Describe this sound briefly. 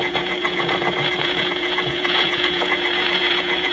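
RCA Victor AM clock radio tuned off-station: a steady low hum with faint hiss and fine crackle.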